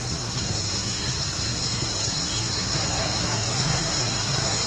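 Steady outdoor ambience: insects trilling in high, even tones over a low steady rumble.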